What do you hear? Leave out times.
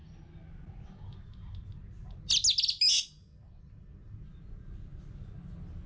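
Orange-headed thrush singing.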